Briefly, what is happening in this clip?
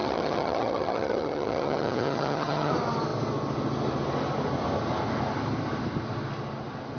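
NJ Transit push-pull commuter train, led by a Comet V cab car, approaching and passing at about 79 mph.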